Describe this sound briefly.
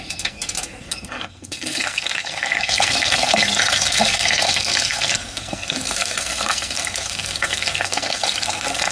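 Coconut oil heating in a clay pot with scattered small crackles and pops.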